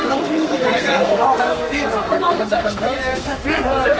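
Several voices talking and calling over one another on an open football pitch, no single voice clear, over a steady faint hum.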